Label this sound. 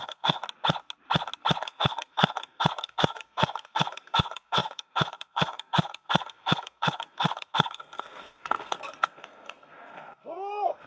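airsoft gun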